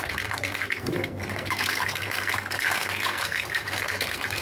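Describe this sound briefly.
Hollow plastic toy fruits and vegetables clattering against each other and a plastic basket.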